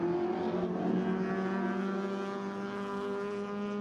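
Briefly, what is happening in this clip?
Historic Group A and Group C touring cars racing through a bend, several engines at once, among them a V8 Falcon and a small four-cylinder Mini. Their pitch climbs as each accelerates, drops at gear changes, and rises and falls as the cars pass one after another.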